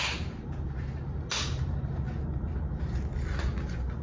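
Two sharp crackles of a toy blind pack's packaging being handled, just over a second apart.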